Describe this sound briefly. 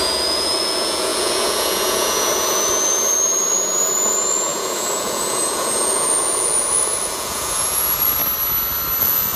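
Kingtech K45TP turbine-turboprop engine running with its propeller turning, a high turbine whine over propeller and exhaust noise.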